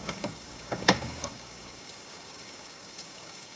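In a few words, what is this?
rain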